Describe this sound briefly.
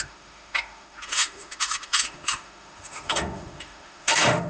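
Irregular small clicks and snips of pliers stripping and cutting electrical wire.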